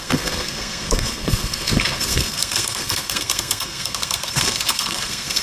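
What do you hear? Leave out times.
Rapid, irregular light clicks and taps.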